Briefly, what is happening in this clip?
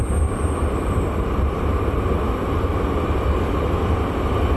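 Bombardier metro train running in through the tunnel and into the station: a steady rumble throughout.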